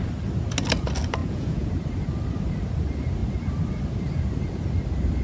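A few sharp metallic clicks about half a second in, from the Diana Outlaw's side lever being worked to cock the PCP rifle and index the next .22 pellet from its magazine between shots. Otherwise near silence.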